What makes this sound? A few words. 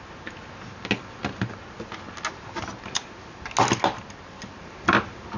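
pliers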